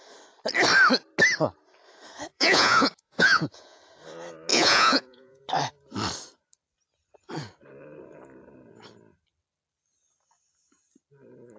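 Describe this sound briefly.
A person coughing hard, about nine sharp, harsh coughs in quick, uneven succession.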